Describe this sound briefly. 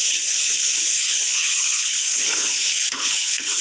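Diced vegetables sizzling in a hot frying pan while a metal spoon stirs them, with frequent short scrapes and taps of the spoon against the pan over a steady high sizzle.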